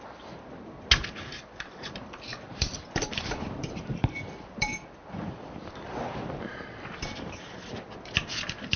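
Metal fork clinking and scraping against a bowl while cooked chicken is pulled off the bone: irregular sharp taps and clicks, a few with a short ring, the loudest about a second in and near the end.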